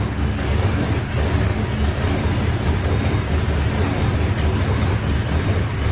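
Radial aircraft engine running at a steady speed on a test stand: a loud, even rumble of rapid firing pulses that holds constant throughout.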